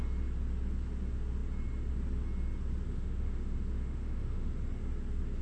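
Cat purring steadily while its head and cheek are stroked: a continuous low, fluttering rumble, the sign of a relaxed, contented cat.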